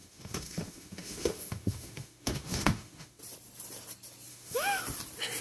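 Hands rummaging through a box of mystery slime sacks and buckets: rustling with a few knocks of plastic.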